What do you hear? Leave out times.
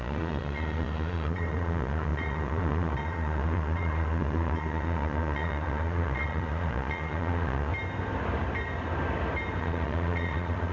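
Norfolk Southern freight train passing close by, its GE diesel-electric locomotives running with a heavy low rumble and wheels rolling on the rails.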